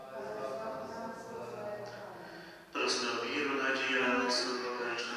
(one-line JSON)
{"title": "saint Vojtech Church, All Saints day", "date": "2011-11-02 18:01:00", "description": "inside the church during the celebration of the All Saints Day", "latitude": "50.08", "longitude": "14.42", "altitude": "206", "timezone": "Europe/Prague"}